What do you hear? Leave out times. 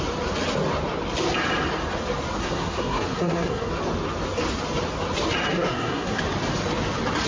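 Automatic bottle filling and packing line running, with a steady machine and conveyor noise.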